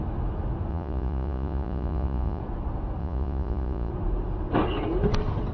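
Steady road and engine rumble of a car driving at speed on a highway, picked up by a dash cam inside the car's cabin. About five seconds in, a short pitched sound slides down and back up and holds, with a sharp click just after.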